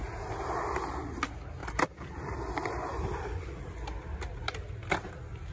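Skateboard wheels rolling over a concrete bowl, with several sharp clacks of the board striking the concrete, the loudest about two seconds in.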